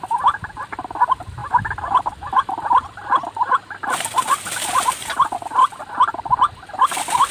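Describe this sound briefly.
White-breasted waterhen calls.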